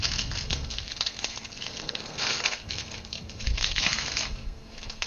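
Foil wrapper of a Prizm basketball trading-card pack crinkling and tearing as it is opened and the cards are pulled out. The crinkling is faint and comes in irregular bursts, loudest about two and three and a half seconds in.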